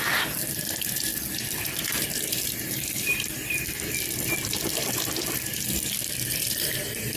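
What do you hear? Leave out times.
Water from an outdoor tap running and splashing onto a concrete wash area, with small irregular splashes and drips as someone rinses at it.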